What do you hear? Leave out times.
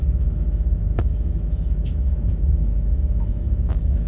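Steady low rumble and hum of a Class 43 High Speed Train heard from inside a passenger carriage, with scattered sharp clicks and knocks.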